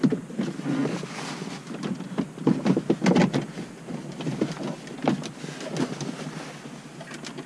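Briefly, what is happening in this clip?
Plastic dashboard trim and a gauge pod being handled and pressed into place by hand.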